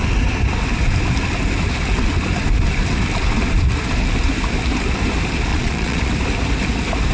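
Steady rushing of running water, like a stream or small cascade, with a few low bumps about two and a half and three and a half seconds in.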